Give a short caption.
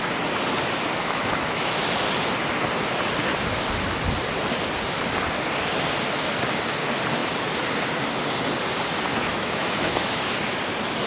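Steady rushing of wind, with gusts buffeting the microphone in an uneven low rumble.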